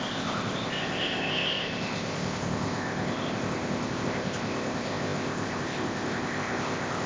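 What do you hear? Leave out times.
Steady city road traffic on a rain-wet street: cars, buses, motorbikes and auto-rickshaws passing, their tyres hissing on the wet asphalt.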